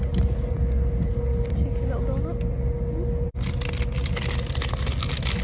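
Steady low rumble with a constant hum, heard inside a moving train carriage, overlaid with the crackle of a paper bag being handled and opened. The sound briefly cuts out about three seconds in.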